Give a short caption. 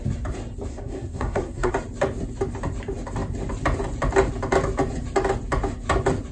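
Screwdriver backing screws out of a plastic sewing machine case: small scratchy scraping and clicking as the bit turns.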